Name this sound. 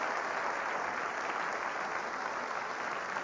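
audience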